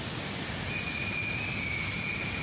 Soundscapes > Nature
Distant Birds
Birds singing in the distant canopy of Prairie Creek Redwoods State Park in California. Early October.